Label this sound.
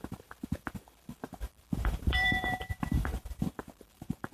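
footsteps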